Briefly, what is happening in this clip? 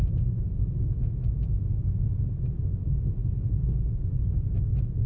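Steady low rumble of a car driving at city speed, engine and road noise heard from inside the cabin.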